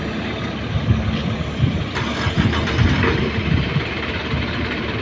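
Diesel dump truck engine running nearby at low speed, a steady low rumble with uneven throbs in it.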